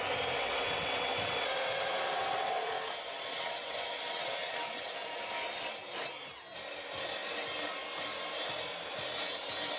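Sliding mitre saw cutting a thin 0.5 mm stainless steel sheet: the motor whine rises and settles at the start, then a steady, high-pitched hissing cut runs on, dipping briefly about six seconds in.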